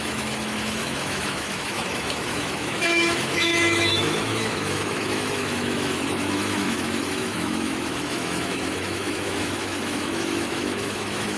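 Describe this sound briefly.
Steady hiss of rain and water over a flooded street, with vehicles running through the floodwater and a low engine hum.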